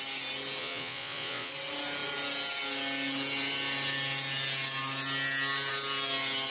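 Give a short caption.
Angle grinder with a cut-off disc running and cutting into the sheet-steel hood, a steady whine over a harsh grinding hiss, its pitch shifting slightly as the disc bears into the cut.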